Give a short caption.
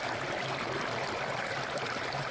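Small forest waterfall splashing and trickling steadily.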